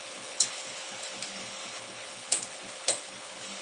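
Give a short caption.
A handful of faint, sharp ticks from a metal 90-degree pick touching the brake caliper's bore as a new O-ring is worked into its groove, over a low steady hum.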